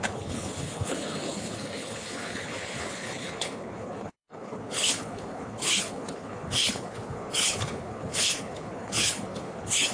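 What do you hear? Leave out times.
Toy balloon pump being worked by hand.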